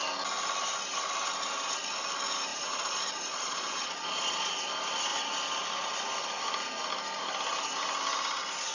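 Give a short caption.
Band saw running with its steady motor hum while the blade cuts a curve through a thick pine rocker blank, a continuous rasping cutting sound.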